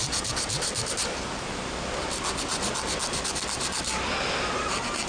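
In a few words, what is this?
nail file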